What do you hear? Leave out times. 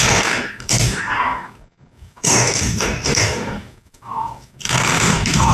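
A small metal blade scraping along a slate pencil, a dry rasping scrape made in quick strokes.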